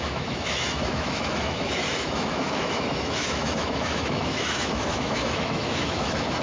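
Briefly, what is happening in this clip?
JR Freight EH500 electric locomotive and its long rake of container wagons rolling past at a level crossing while accelerating, the wheels clattering steadily over the rail joints.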